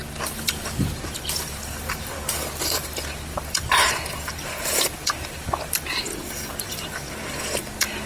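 A person eating fish soup from a spoon: quiet chewing and mouth sounds, a short slurp about three and a half seconds in, and scattered sharp clicks.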